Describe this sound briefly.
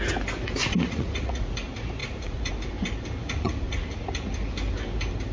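Small metal clicks and knocks as Velocette LE clutch parts are rocked by hand to feel for play in a bearing.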